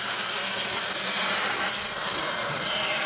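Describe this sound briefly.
Bandsaw blade cutting through an aluminum bracket.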